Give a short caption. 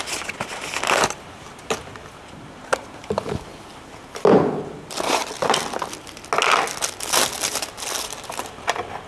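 Plastic wrapping crinkling and tearing in irregular bursts as respirator cartridges are unpacked from their bags and cardboard box, with one sharp knock.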